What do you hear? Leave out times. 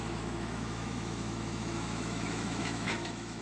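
Tata Hitachi EX70 excavator's diesel engine running steadily under working load, rising and easing as the boom and arm move. Several sharp knocks and scrapes through it as the bucket works the stony soil.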